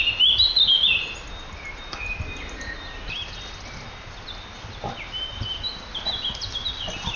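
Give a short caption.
Several wild birds singing and calling, short chirps and warbling phrases overlapping.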